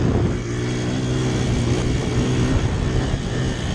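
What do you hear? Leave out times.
Honda CRF100F dirt bike's four-stroke single-cylinder engine under riding load, its pitch repeatedly climbing and dropping as the throttle is worked through the gears.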